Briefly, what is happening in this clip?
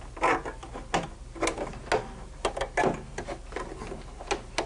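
Metal putty knives prying along the plastic choke cover of an LG microwave door, its locking tabs clicking and snapping as they are released.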